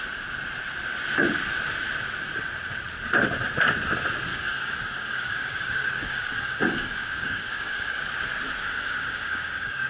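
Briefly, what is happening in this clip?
Steady rush of gale-force wind and breaking sea around a sailing yacht running downwind, with a few sharp knocks.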